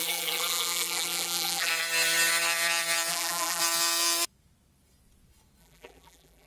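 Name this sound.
rotary tool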